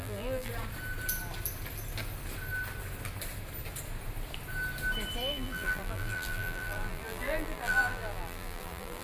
NTU Hospital station - MRT Station
9 October 2012, 16:13